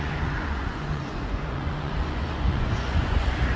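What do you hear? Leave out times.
V/Line VLocity diesel multiple unit approaching on the rails.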